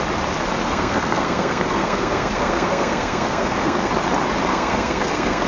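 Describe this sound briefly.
Steady heavy rain pelting onto standing floodwater in a street, a dense even hiss of drops hitting the water's surface.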